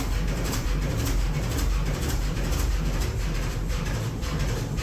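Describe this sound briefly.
Fairbanks Morse 32E six-cylinder two-stroke diesel engine running steadily, a loud, low, even rumble with faint regular ticking over it.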